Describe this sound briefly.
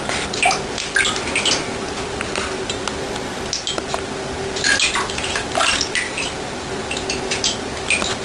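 A Savannah cat pawing at goldfish in shallow bathtub water: scattered small splashes and drips at irregular moments.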